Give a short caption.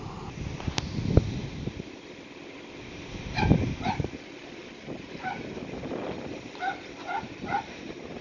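An animal's short pitched calls.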